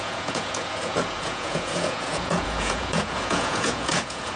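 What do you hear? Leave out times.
Packing tape being peeled and torn off a cardboard parcel, with the cardboard rustling and scraping.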